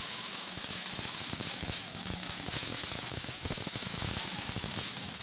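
Hand-held fireworks spraying sparks: a loud steady hiss with a rapid crackle of pops, and two high whistles that fall in pitch, one midway and one near the end.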